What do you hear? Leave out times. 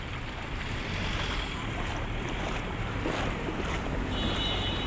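Shallow floodwater lapping and sloshing on a flooded road, heard as a steady noisy wash with wind on the microphone.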